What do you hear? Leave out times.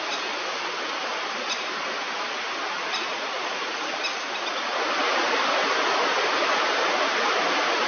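Steady rush of flowing stream water, an even hiss with no breaks.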